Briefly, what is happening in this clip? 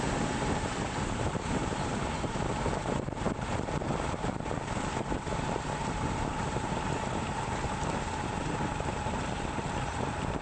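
Motorcycle running steadily under way, its engine drone mixed with wind rushing over the microphone.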